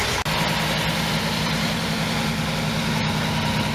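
Vintage heavy truck's diesel engine running steadily at low revs as the truck drives slowly away, a deep, even hum with a short break just under half a second in.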